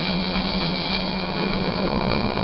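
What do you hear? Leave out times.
Model garden railway train running along its track: a steady rumble of wheels on the rails.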